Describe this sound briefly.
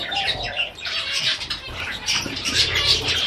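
Gouldian finches and star finches twittering and calling continuously, many short high chirps overlapping, over a low rumble.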